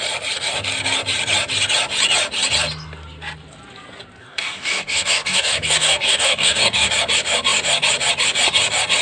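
A88-steel machete blade being stroked back and forth on a Pacitan natural whetstone: a rhythmic rasping scrape of several strokes a second, with a short pause about two and a half seconds in. The steady bite in the scrape shows the stone is still cutting the steel.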